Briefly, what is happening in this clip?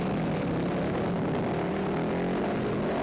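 Off-road vehicle engine running loud and close, its pitch rising and falling as it speeds up and eases off along a rough dirt trail.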